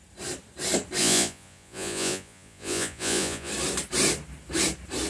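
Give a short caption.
Cordless drill working into a cedar board in about a dozen short trigger bursts.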